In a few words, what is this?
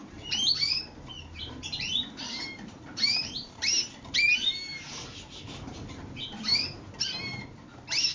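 canary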